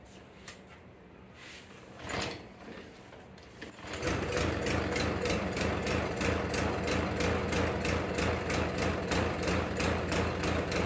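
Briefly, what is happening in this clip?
Briggs & Stratton single-cylinder lawn mower engine making its first start after being rebuilt.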